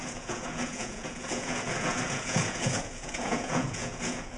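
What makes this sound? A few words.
cat litter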